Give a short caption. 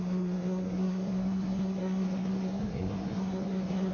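Jet ski engine running at speed, a steady drone whose pitch steps up and down a little with the throttle.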